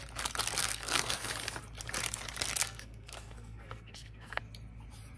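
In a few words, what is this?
plastic bag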